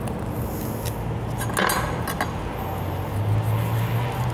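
A carving knife knocks once against a wooden cutting board as a turkey wing is cut off at the joint, about two seconds in, followed by a fainter tick, over a low steady hum.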